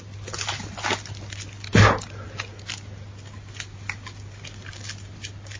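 Plastic shrink-wrap being picked at and peeled off a trading-card deck, with scattered crinkles and small tearing clicks. One dull thump about two seconds in.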